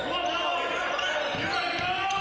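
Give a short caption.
Basketball bouncing on a hardwood gym floor as players dribble it during play, with players' voices calling out.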